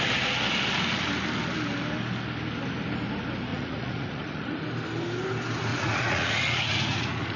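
A white van's tyres hissing through water on a wet asphalt road as it drives past, fading over a couple of seconds. The tyre hiss swells again about five and a half to six and a half seconds in, with a steady low hum underneath.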